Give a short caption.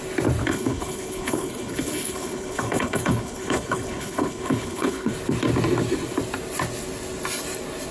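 Garden pressure sprayer rinsing the plastic detergent-drawer housing of a washing machine: water spray hissing and spattering, with many irregular sharp clicks and taps against the plastic.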